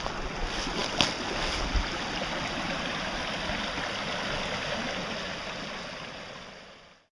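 Steady outdoor rushing hiss, with a single sharp click about a second in, fading out near the end.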